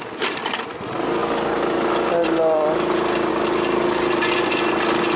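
Suzuki scooter's engine running at low speed with a steady hum, which comes in fuller about a second in.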